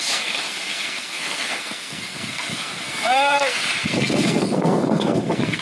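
Wind buffeting the microphone of a camera carried by a moving skier, over the hiss of skis sliding on packed snow. A short shouted call about three seconds in, then louder rough buffeting and scraping for the last two seconds.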